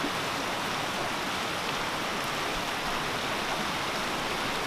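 Muddy floodwater rushing steadily down a shallow creek channel.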